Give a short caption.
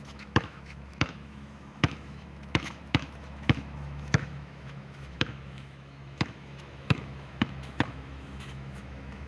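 Basketball bouncing on a concrete court.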